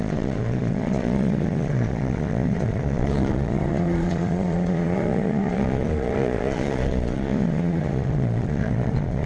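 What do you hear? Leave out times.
Subaru Legacy RS Group A rally car's turbocharged 2.0-litre flat-four boxer engine under hard driving, heard from inside the stripped cabin. The engine note climbs and drops again and again as the car accelerates, lifts and shifts through the corners.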